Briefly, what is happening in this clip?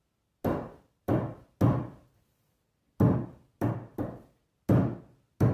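White rubber mallet pounding a peeled log cross piece down onto glued wooden spindles, seating them in their drilled holes. About eleven separate blows come at an uneven pace, some in quick pairs, each a sharp knock that dies away at once.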